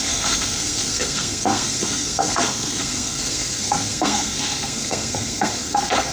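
Wooden spatula stirring ginger-garlic paste frying in butter in a non-stick kadhai: a steady light sizzle with irregular scrapes and taps of the spatula against the pan.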